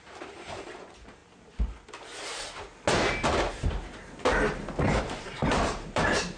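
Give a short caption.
A single thump.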